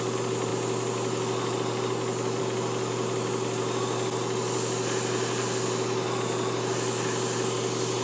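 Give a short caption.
Small airbrush compressor's electric motor running with a steady hum, under the hiss of air and paint spraying from a gravity-feed airbrush at about 25 PSI. The hiss swells and fades while the motor hum stays even.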